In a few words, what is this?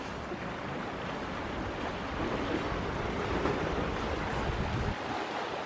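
sea waves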